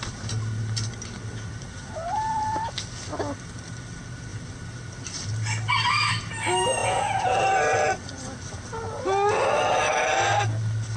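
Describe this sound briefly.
Backyard chicken flock: hens clucking with short rising and falling calls, and roosters crowing several times.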